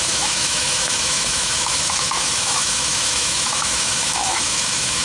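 Hot olive oil sizzling in a large nonstick pot, frying ginger-garlic paste, red chutney and curry leaves: a steady hiss with scattered small crackles.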